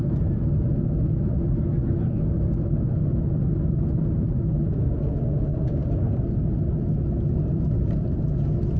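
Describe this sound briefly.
Steady airliner cabin drone in flight: jet engine and airflow noise, unbroken and loud, with a few faint clicks scattered through it.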